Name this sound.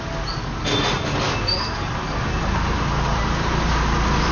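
vehicle engine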